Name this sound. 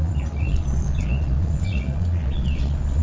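opossum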